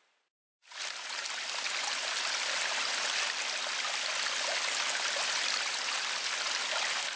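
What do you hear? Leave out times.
Steady hiss of food frying in an aluminium pan on a gas camp stove.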